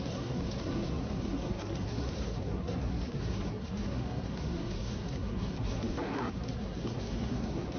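Steady road and wind noise inside a moving car, with rain spattering on the windshield. A brief voice sounds about six seconds in.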